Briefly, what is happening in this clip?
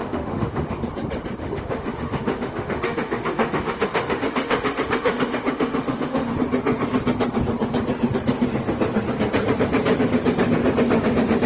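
Steam locomotive hauling a train of coaches at speed, its rapid exhaust beats growing louder as it approaches.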